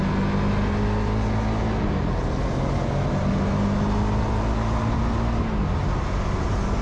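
Motorcycle engine running while riding at road speed, with heavy wind and road noise. The engine pitch rises and falls a few times as the speed or gear changes.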